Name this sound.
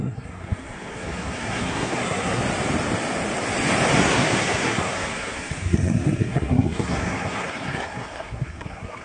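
ocean waves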